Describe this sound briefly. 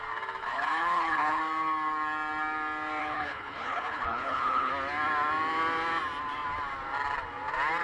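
Motocross motorcycle engine revving up and dropping back again and again as the bike accelerates, shifts and slows around a dirt track, heard close from the bike.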